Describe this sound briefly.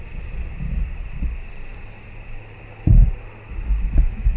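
Steady insect chorus.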